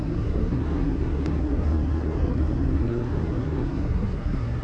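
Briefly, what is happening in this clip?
Royal Enfield 650 parallel-twin motorcycle engines cruising at a steady motorway speed, a steady exhaust drone whose pitch dips and settles slightly a few times as the throttle changes.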